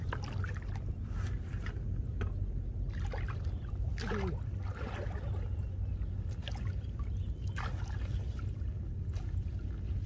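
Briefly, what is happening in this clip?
Water splashing and sloshing as a person wades in muddy floodwater and pulls a mesh fish-trap net through it: a dozen or so separate splashes over a steady low rumble.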